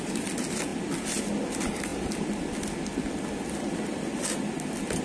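Steady hiss of a room fan, with a few soft taps and rustles as a pizza slice is pulled from its cardboard box.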